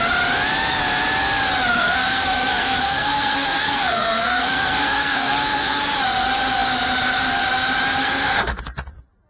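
Geprc CineLog 35 cinewhoop FPV drone's motors and propellers whining loudly, the pitch wavering up and down with the throttle in low flight. The whine cuts off suddenly about eight and a half seconds in as the drone lands.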